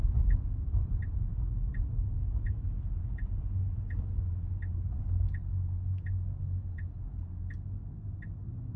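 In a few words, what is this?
turn signal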